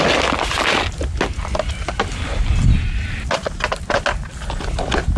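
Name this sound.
handling noise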